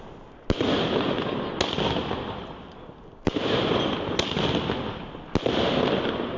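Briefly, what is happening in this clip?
Pyroweb Havana 2.0 firework battery firing shot after shot.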